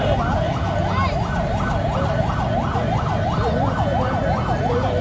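An emergency vehicle's siren in a fast yelp, its pitch sweeping up and down about two and a half times a second, over a steady low rumble.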